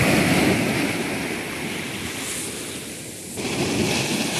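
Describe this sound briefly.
Sea surf breaking in the shallows.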